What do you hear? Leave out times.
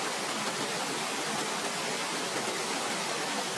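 Waterfall: a steady, unbroken rush of falling water, even hiss across the whole range with little deep rumble.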